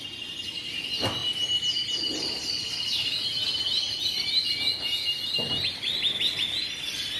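Several caged canaries singing at once: a steady rolling trill of rapid repeated notes, with quick chirps from other birds over it.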